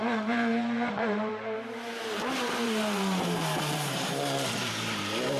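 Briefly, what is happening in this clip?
Sport-prototype race car's engine at full throttle on a hill climb, its pitch climbing as it revs up through the gears and dropping on the brakes into each bend, again and again.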